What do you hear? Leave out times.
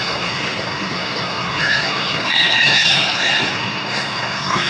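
Short, high-pitched animal calls in two clusters.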